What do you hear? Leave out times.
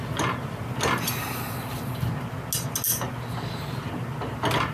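Irregular metallic clicks and clinks of a wrench working the bolts on a Snapper mower's drivetrain gear cover.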